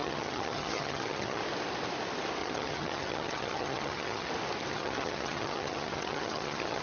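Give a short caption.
Steady rain falling through teak trees: an even hiss with scattered light drop ticks.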